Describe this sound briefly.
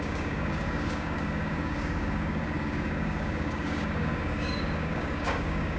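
An engine idling steadily, a constant low hum with an even pulse, with scattered light clicks and crinkles over it.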